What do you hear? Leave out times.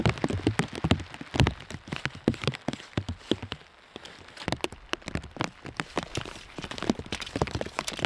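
Tent being pitched by hand: the tent's fabric rustling and crinkling, with tent poles clicking and clattering as they are fitted together and fed through the fabric. The crackling comes and goes in uneven spells.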